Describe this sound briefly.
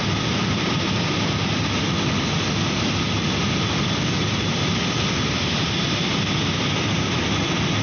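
Paper machine running: a loud, steady industrial roar of the wet end as pulp stock flows over the forming section and rolls turn, with a few constant whining tones.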